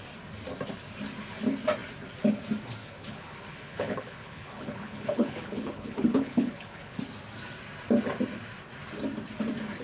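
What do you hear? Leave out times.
Kitchen tap running into the sink while vegetables are rinsed in a plastic bowl, with irregular knocks and clatters of the bowl and vegetables.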